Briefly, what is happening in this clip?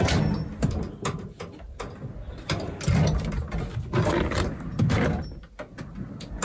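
Drawers of a steel Halfords mechanics tool chest sliding on their runners and shutting with a series of clunks.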